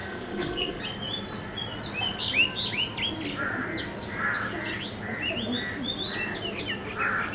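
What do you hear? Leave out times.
Songbirds chirping and singing in a busy chorus of short, quick notes.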